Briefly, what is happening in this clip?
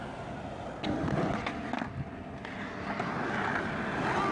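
Skateboard wheels rolling on a concrete skatepark bowl, the rolling noise swelling and fading as the skater carves.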